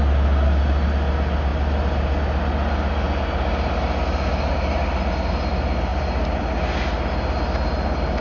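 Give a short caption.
Long Island Rail Road DM30AC/DE30AC diesel locomotive running as its train comes into the station.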